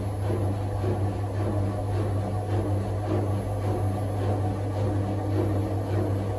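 Super General front-loading washing machine running its drum-cleaning cycle: a steady low motor hum with faint irregular swishes and ticks from the drum.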